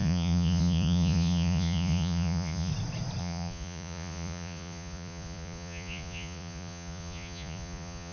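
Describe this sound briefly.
Crickets chirring steadily in the night air.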